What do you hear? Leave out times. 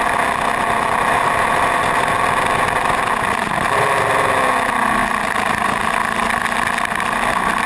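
Suzuki GS500 motorcycle's parallel-twin engine running at road speed under a steady rush of wind and road noise, its engine note shifting pitch several times as the rider changes gear or throttle.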